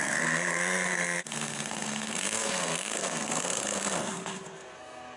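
Small model aircraft engine running on the ground and being throttled up and down, its pitch rising and falling several times. It dies away about four and a half seconds in.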